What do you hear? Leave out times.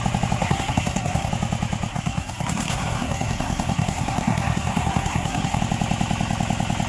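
Chinese D30 single-cylinder diesel engine of a water-channel digging machine running under load as the machine drives across soft mud.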